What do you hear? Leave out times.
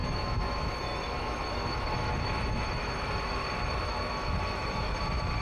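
Class 232/132 'Ludmilla' diesel locomotives, with Kolomna V16 diesel engines, working a loaded tank-wagon train as they approach under power.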